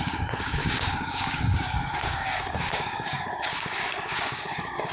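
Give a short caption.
Rustling and scraping from a handheld phone's microphone as it is moved.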